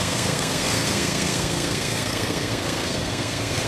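Small engines of miniature boat-shaped parade cars running at low speed, a steady drone that wavers a little in pitch.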